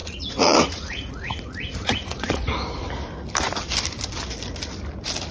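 Rustling and sharp twig snaps in a pile of dry sticks and brush, with a short loud rustle about half a second in. A few faint bird chirps with falling pitch follow just after it.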